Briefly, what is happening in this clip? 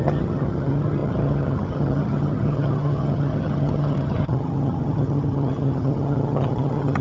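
Geese honking now and then.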